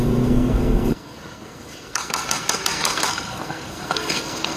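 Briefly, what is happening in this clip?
A car's engine and road noise rumbling steadily inside the moving cabin, with a man's short laugh.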